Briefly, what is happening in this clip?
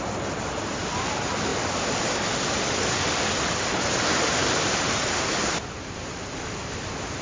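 Floodwater of the overflowing Boquet River rushing in a loud, steady wash.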